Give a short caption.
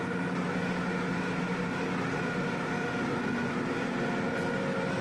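Steady drone of grain loadout machinery, the conveyor and loading spout.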